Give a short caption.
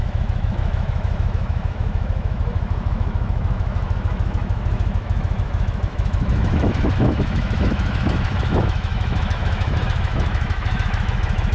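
2022 Indian Chief's air-cooled Thunderstroke 116 V-twin idling steadily, a deep, even, pulsing rumble.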